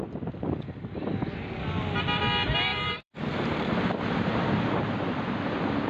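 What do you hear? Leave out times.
Steady road and traffic noise heard from inside a moving car.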